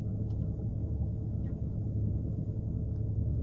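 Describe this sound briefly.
Steady low rumble of a car heard from inside the cabin, typical of the engine idling.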